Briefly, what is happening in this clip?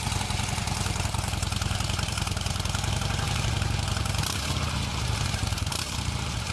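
Harley-Davidson Dyna Wide Glide's air-cooled V-twin running loud through Vance & Hines aftermarket pipes, idling with a lumpy beat and revved up and down, in several clips spliced together.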